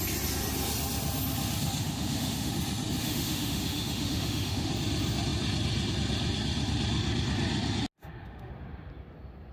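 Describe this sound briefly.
Freight train of covered hopper cars passing close, with a Union Pacific diesel-electric locomotive's engine running loud and steady.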